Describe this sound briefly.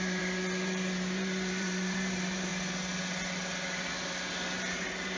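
bObsweep PetHair Plus robot vacuum running as it moves across a hardwood floor: a steady motor hum with a hiss of suction and brushes.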